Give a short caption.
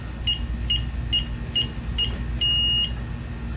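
CAME 7500 gimbal's controller beeping faintly as it powers up.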